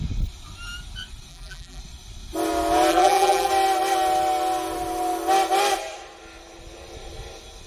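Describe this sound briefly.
Steam locomotive whistle blowing a chord: one long blast ending in a brief stutter.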